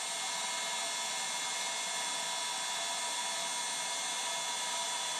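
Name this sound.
air pump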